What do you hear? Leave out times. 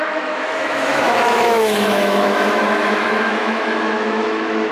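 Track-day cars driving past at speed, several engines running at once.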